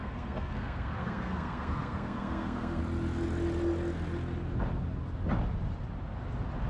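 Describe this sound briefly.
City street ambience dominated by road traffic: a steady rumble of passing cars and other vehicles.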